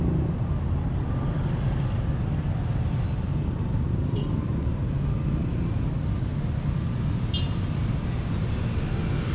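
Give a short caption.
Street traffic of motorcycles and motorcycle tricycles, a steady low engine rumble throughout.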